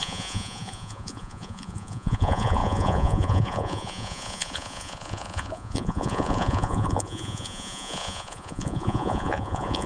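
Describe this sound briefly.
Scuba diver breathing through a regulator underwater, about eight breaths. Each breath is a short high hiss of the regulator on the in-breath.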